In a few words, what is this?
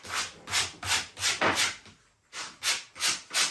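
glue spatula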